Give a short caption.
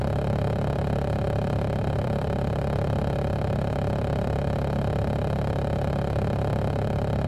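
Caterpillar C13 ACERT diesel engine of an MCI D4500CL coach running steadily, heard from inside the coach, an even hum that holds its pitch throughout.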